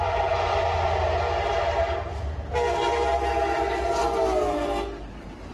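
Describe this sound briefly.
CSX F40PH-3 locomotives leading a fast passenger-car train sound their horn for a grade crossing: a series of loud long blasts with one short one, the last blast falling in pitch as the locomotives pass. The low rumble and clatter of the passing cars follow.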